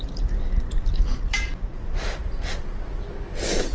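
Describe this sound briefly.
Close-up slurping and chewing of instant ramyun noodles in broth.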